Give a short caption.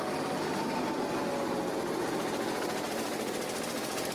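John Deere 140 garden tractor's Kohler single-cylinder engine.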